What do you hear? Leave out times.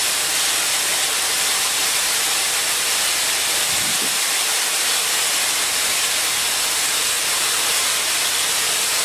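Steam locomotive letting off steam: a loud, steady hiss.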